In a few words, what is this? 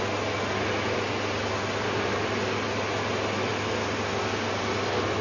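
hair dryer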